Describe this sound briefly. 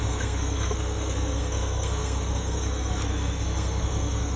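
Concrete mixer truck's diesel engine running steadily as it turns the drum to discharge concrete down the chute.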